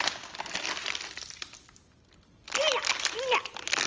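Plastic water bottle, cracked open by an axe, crinkling and crackling as it is handled, for about two seconds. A child's voice follows.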